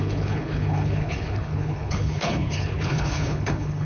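A steady low hum, with metal cooking utensils clinking sharply twice, about halfway through and again near the end.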